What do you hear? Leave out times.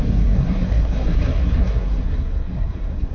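A carbureted Ford car's engine running as the car drives off.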